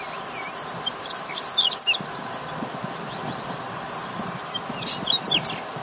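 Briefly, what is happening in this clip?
Male whinchat singing: two short, scratchy phrases of buzzy, rattling notes mixed with high whistles.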